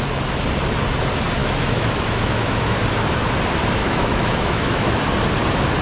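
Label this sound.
rushing water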